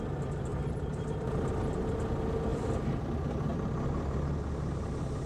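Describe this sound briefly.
Ikarus EAG E95 coach's Scania diesel engine running, heard from inside the passenger cabin: a steady low hum.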